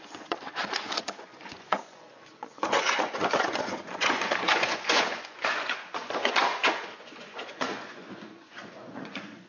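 Plastic shrink wrap and foil card packs crinkling and rustling as they are handled, in irregular bursts, loudest around the middle.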